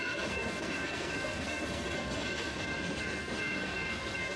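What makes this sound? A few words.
freight train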